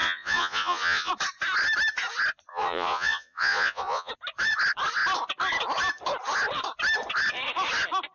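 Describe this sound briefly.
Black-crowned night herons (burung koak) calling, with many short calls in quick succession broken by a few brief pauses.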